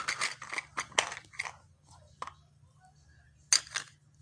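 Hard plastic play-food pieces and toy dishes clicking and rattling together as they are handled: a quick cluster of clicks over the first two seconds, one sharp click a little later, and two more near the end.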